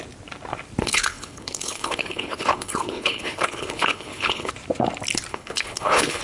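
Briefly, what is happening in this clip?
Close-miked chewing of a mouthful of Burger King Whopper cheeseburger, many small crackles and clicks.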